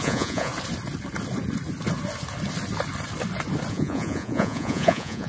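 Shallow water sloshing and trickling, a steady churning noise.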